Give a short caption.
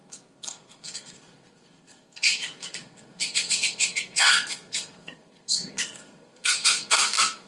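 Plywood pieces pinned together with brads being twisted apart one by one: sharp snaps and clicks as the wood and nails let go.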